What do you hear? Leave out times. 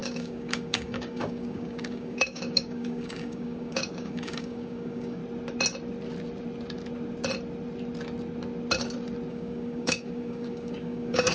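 Irregular clinks and clatter of glassware and bar utensils being handled while a cocktail is set up, about a dozen separate knocks, over a steady low electrical hum.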